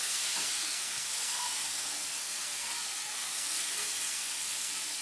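Rabbit browning in a frying pan, a steady sizzle.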